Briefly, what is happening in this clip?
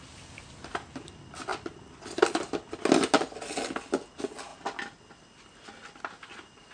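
A mother cat and kitten crunching dry kibble.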